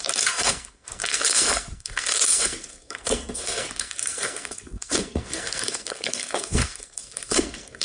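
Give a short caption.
Hands squishing, stretching and folding a large batch of glossy pink slime: dense, irregular sticky crackles and pops.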